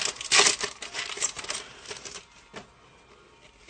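Foil wrapper of a trading-card booster pack crinkling as it is torn open by hand. The crackling is dense for the first two seconds or so, then thins to a few light rustles as the cards come out.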